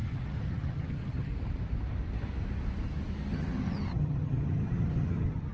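City street ambience: steady traffic rumble with wind noise on the microphone, and a low engine hum that comes up about four seconds in.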